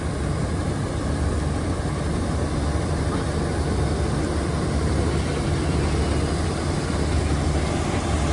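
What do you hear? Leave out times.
Bizon Rekord Z058 combine harvester's diesel engine running steadily at working speed with its threshing machinery, while the unloading auger pours grain.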